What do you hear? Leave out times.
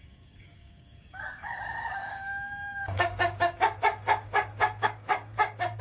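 Roosters crowing.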